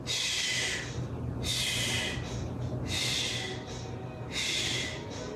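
A woman breathing hard to catch her breath after a cardio round: four loud breaths, about one every second and a half.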